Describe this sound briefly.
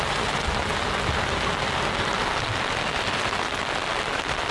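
Light rain falling steadily on a sailboat's deck and rigging and on the calm water around it.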